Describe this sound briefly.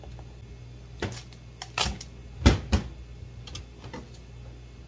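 Kitchen knife cutting a raw pumpkin into pieces: irregular knocks and clicks of the blade and chunks against the cutting board.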